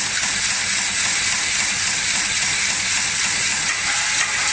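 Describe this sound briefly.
Automatic zipper slider making machine running.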